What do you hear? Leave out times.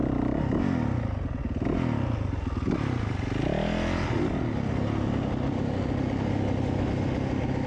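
2020 Yamaha YZ450F dirt bike's single-cylinder four-stroke engine under way, its pitch rising and falling repeatedly as the throttle is worked.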